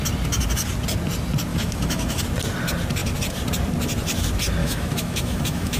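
Felt-tip marker writing on paper: faint, short scratchy strokes as numbers and symbols are written out.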